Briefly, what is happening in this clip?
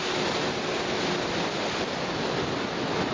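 Airflow rushing over the onboard camera microphone of a flying Bixler/Sky Surfer foam RC plane, with a faint hum from its electric motor and propeller underneath that sinks slightly in pitch.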